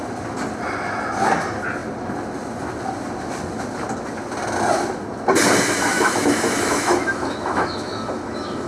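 Keikyu 2000-series train drawing to a stop, its running noise settling to a steady hum. About halfway through comes a sharp burst of compressed-air hiss lasting about a second and a half.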